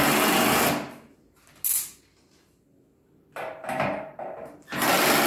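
Cordless drill driving screws into the fire pit table's steel frame: two bursts of about a second each, one shortly after the start and one near the end. A brief whirr and some clattering of handling come in between.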